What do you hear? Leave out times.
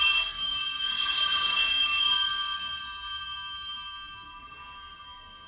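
Altar bells rung at the elevation of the host during the consecration.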